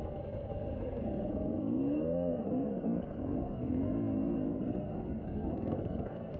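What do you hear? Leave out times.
Enduro dirt-bike engines revved in short repeated bursts, the pitch rising and falling again and again as the bikes are worked up a steep, muddy forest climb.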